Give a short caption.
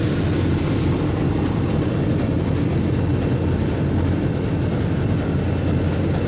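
German U-boat diesel engines running steadily: a low, even rumble with a constant hum.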